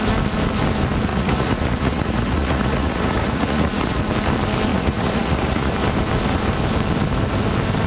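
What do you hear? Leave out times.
DJI Phantom 2 quadcopter's electric motors and propellers humming steadily in flight, heard from the GoPro on board, with wind rushing over the microphone.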